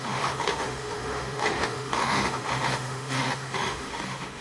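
Supor handheld dust-mite vacuum running with a steady motor hum, its head pushed back and forth over bedding, which adds irregular scraping rushes of noise.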